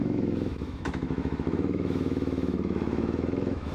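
Sport motorcycle engine running while ridden slowly at low revs, its pitch shifting a little. A single sharp click comes about a second in.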